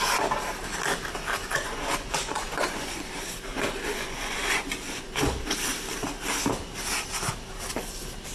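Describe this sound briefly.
Corrugated cardboard mailer box being folded shut by hand.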